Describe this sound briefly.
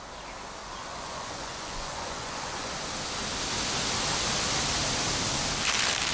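Steady rushing outdoor ambience, like wind, slowly swelling louder.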